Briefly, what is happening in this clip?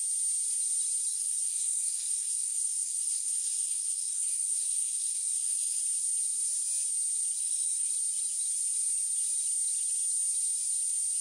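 Handheld electric angle grinder fitted with a flat sanding pad, running steadily with a high whine and a hiss.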